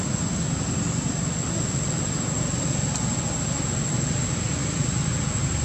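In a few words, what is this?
monkey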